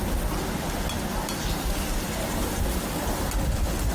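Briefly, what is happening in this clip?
Beef kidneys frying in masala and oil in a black iron karahi: a steady sizzle, with a spatula stirring and scraping in the pan and a few sharp clicks of metal on the iron. The masala is nearly done, the oil starting to separate from it.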